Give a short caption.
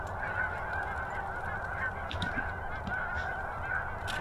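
A large flock of geese honking, a dense continuous chorus of overlapping calls with no break.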